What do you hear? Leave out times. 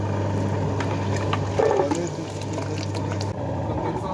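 Electric motor of a mini-industrial tomato press juicer running with a steady hum while it crushes tomatoes into juice and pulp.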